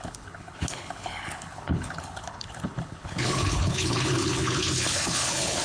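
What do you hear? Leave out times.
Wooden spoon pressing and scraping tomato pulp through a metal sieve, with a few sharp knocks against the mesh.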